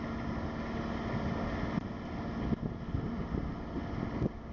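Sailboat's auxiliary engine running steadily under way.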